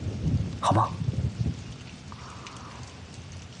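Steady rain-like hiss with a low rumble under it in the first second and a half, and a man's brief spoken question about a second in.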